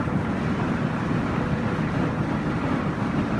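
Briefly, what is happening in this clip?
Belt-driven ore-processing machinery of a gold stamper plant running, with line shafting, pulleys and a Wilfley shaking table, and water running over the table. The sound is a dense, steady rumble with a faint steady hum in it.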